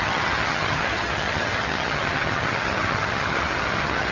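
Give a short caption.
Heavy hail and rain pelting down in a steady, dense hiss against a metal fence, paving and lawn during a severe thunderstorm.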